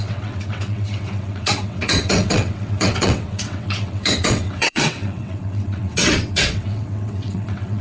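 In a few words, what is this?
dishes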